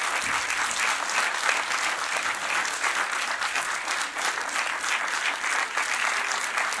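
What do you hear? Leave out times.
Audience applauding steadily.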